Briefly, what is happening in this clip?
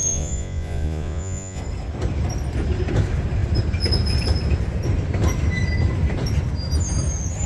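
Freight cars of a CSX welded-rail train rolling slowly past in reverse: a steady low rumble of wheels on rail with scattered thin squeals.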